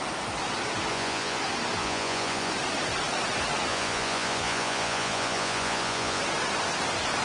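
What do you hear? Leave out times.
Waterfall: a steady rush of water pouring over a rocky cascade.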